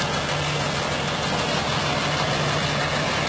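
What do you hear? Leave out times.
John Deere 5045D tractor's three-cylinder diesel engine running steadily under load, driving a tractor-mounted mini harvester as it cuts and threshes standing crop.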